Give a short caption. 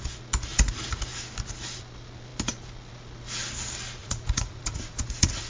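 Typing on a computer keyboard: irregular clicking keystrokes, with a low steady hum underneath.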